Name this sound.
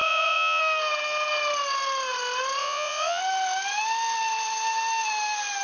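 die grinder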